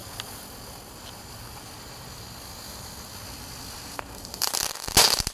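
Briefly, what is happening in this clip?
Small dollar-store ground firework spraying sparks with a steady hiss and a few faint crackles.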